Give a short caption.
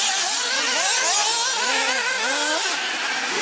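Several 1/8-scale nitro off-road RC buggies' small two-stroke glow engines revving hard as they race, their high-pitched whines rising and falling and weaving over one another.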